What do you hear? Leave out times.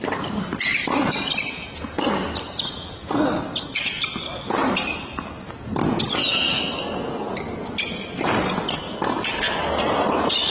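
Tennis ball struck by rackets and bouncing on a hard court during a rally.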